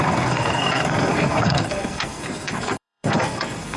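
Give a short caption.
Vehicle running, heard from inside the cabin.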